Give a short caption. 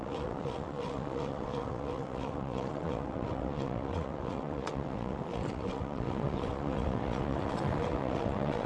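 Riding an e-bike on city streets: a steady rumble of road and wind noise with passing traffic, a faint steady hum, and a rapid light ticking.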